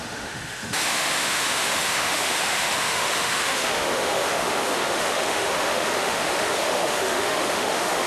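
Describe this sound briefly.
F-35 fighter's Pratt & Whitney F135 jet engine running on a carrier flight deck. It starts as a fainter whine with rising tones.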